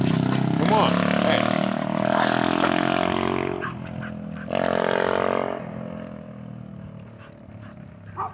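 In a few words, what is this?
vehicle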